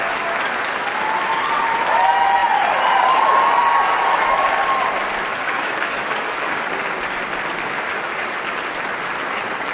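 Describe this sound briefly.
A large audience applauding steadily in a hall.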